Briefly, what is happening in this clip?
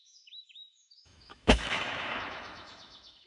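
Birds chirping in short, repeated falling notes.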